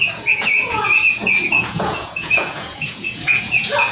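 Whiteboard marker squeaking across the board in many short, quick strokes while words are written.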